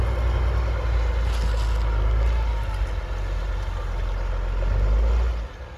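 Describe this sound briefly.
SAME Laser 150 tractor's diesel engine running steadily under load, pulling a mouldboard plough.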